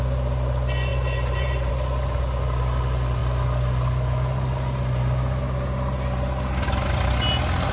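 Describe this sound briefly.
Diesel engines of a Swaraj 744 FE tractor hauling a loaded trolley and a JCB 3DX backhoe loader working beside it, running steadily under load.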